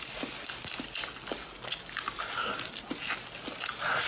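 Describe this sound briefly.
Close-up eating sounds: biting, chewing and smacking on roast meat on the bone, with irregular wet clicks as it is torn apart and eaten.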